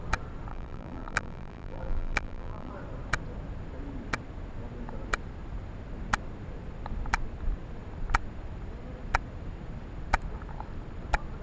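Steady ticking, one sharp tick about every second, with faint muffled voices in the background.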